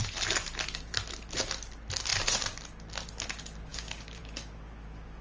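Baseball card pack's wrapper crinkling and tearing as it is opened by hand, a quick run of sharp crackles that dies down about four and a half seconds in.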